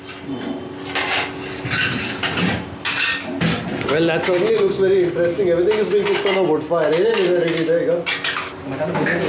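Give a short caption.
Large aluminium cooking pots and their lids clanking and clinking in a busy kitchen.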